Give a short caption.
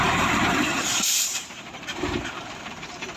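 Heavy cargo truck driving slowly past.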